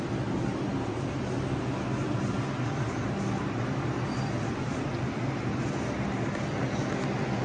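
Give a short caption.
R142 subway train standing at an elevated station, its onboard equipment giving a steady two-tone low hum that grows slightly louder.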